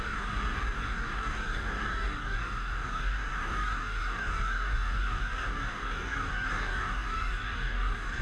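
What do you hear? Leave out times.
Steady wind rush over an onboard GoPro microphone at track speed on a motorcycle, with the bike's engine faint underneath, its pitch falling a couple of times.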